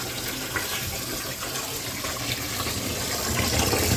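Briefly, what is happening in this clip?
Tap water running and splashing into a metal kitchen sink while dishes and a pot are washed by hand.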